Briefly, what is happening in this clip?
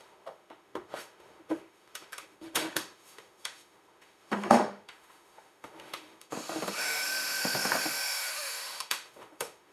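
A small electric screwdriver whirs in three bursts.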